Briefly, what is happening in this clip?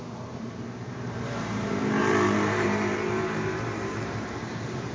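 A motor vehicle engine running.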